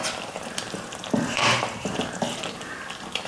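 Wooden spatula stirring semolina into simmering water and vegetables in a kadai, mixing it in so no lumps form. Soft scraping throughout, with one sharper knock about one and a half seconds in.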